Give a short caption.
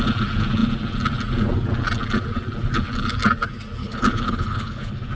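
Mountain bike riding downhill on a dirt trail: tyres rumbling over the ground, wind buffeting the camera microphone, and frequent clicks and rattles from the bike over bumps.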